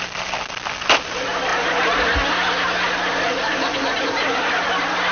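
Audience laughter that swells in just after a single sharp click about half a second in, with a steady low hum underneath.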